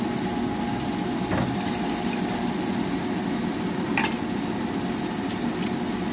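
A thick liver-and-sausage stew in its tomato sauce simmering in a non-stick pan while a silicone spatula stirs it, giving soft bubbling and wet sloshing, with a few faint clicks. A steady low hum runs underneath.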